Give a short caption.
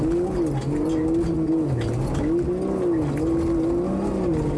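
A vehicle engine running hard and continuously. Its pitch climbs, holds and repeatedly dips and rises again as the throttle is worked.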